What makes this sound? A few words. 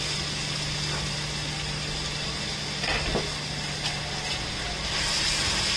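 frying onions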